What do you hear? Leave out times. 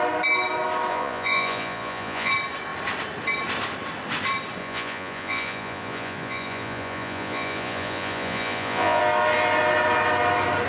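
Passing train's wheels clicking over rail joints in an even rhythm that speeds up, with a thin steady whine.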